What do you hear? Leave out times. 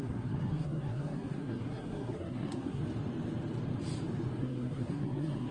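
Steady low road and engine rumble heard from inside the cabin of a moving car.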